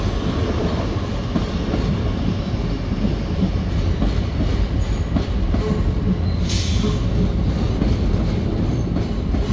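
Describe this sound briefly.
Long Island Rail Road Bombardier M7 electric multiple-unit train pulling into the station.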